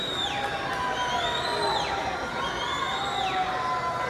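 Swim-meet crowd cheering for swimmers during a race. A high-pitched cheer rises, holds and drops off sharply, repeating about every second and a half over the general crowd noise.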